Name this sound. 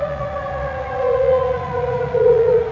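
warning siren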